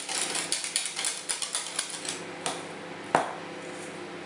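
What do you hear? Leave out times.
Microwave oven running with a steady hum while butter melts under a cover and spatters in rapid crackles and pops.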